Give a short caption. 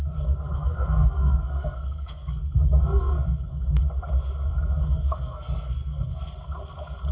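Pogo 8.50 sailing yacht under way: a steady low rumble of wind buffeting the microphone over water rushing along the hull.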